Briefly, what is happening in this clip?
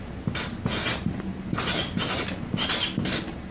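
Felt-tip marker writing on a cardboard shipping box: short scratchy strokes mixed with a few light taps and clicks.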